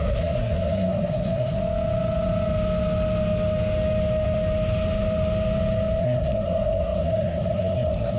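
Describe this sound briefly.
Quadcopter's four brushless motors (T-Motor F40 Pro II, 1600 kV) spinning 6-inch three-blade props in flight.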